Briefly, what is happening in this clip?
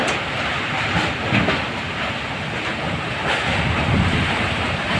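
Typhoon-force wind and heavy rain: a loud, steady rushing noise that swells and eases a little in gusts.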